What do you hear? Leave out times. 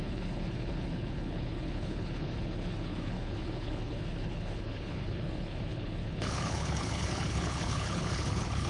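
Engine and propeller of a 1941 Piper J-3 Cub, heard from inside the cabin, running steadily with wind rush, throttled back for a power-off 180 approach.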